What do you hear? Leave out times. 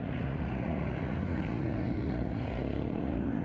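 Motocross bike's engine heard from the onboard camera under race load. It revs up and down without a break as the rider accelerates, shifts and rolls off through the track.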